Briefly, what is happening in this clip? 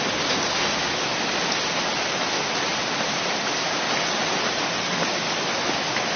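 Steady rain falling, with a few single drop hits standing out.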